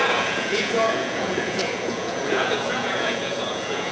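Indistinct speech and background chatter in a large, echoing hall.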